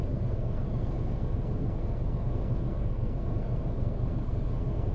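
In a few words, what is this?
bus engine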